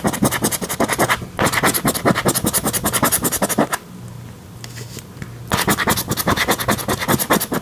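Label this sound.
scratch-off ticket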